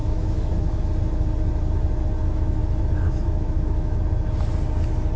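Mercedes-Benz O405NÜ bus engine idling steadily: an even low rumble with a faint hum above it, and a faint short hiss near the end.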